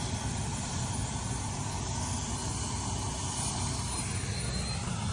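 Steady low rumble of vehicle engines running.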